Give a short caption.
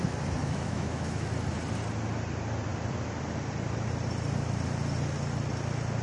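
Distant road traffic.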